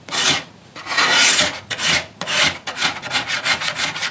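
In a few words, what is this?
hand scraper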